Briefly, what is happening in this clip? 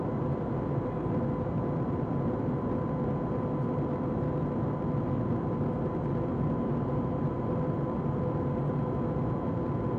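Steady cabin noise of an Airbus A320 in flight: a constant drone of engines and rushing air, with a thin steady whine over it.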